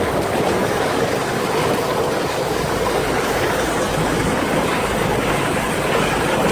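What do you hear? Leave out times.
Off-road buggy engine running under the loud, steady noise of the buggy driving over a rough dirt track, with uneven low thuds throughout.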